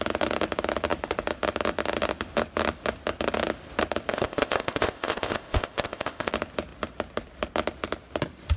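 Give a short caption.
Aerial fireworks display.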